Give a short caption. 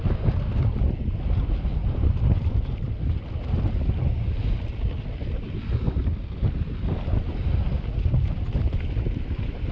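Mountain bike riding down rocky singletrack: wind rushing over the microphone with tyre rumble over slickrock and dirt, and scattered clicks and rattles from the bike.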